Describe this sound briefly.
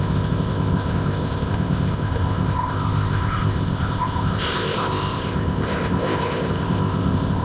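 Demolition derby car's engine running at a steady idle, loud and close, heard from inside the stripped-out cabin.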